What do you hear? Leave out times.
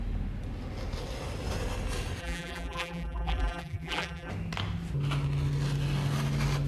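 Snap-off utility knife blade drawn through leather on a hard board: scratchy cutting strokes with sharp clicks and knocks scattered through.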